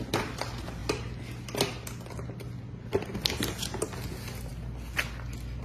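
Irregular crinkles and clicks of a plastic clamshell salad container being handled, with the rustle of loose salad greens picked out and dropped into a cardboard pizza box.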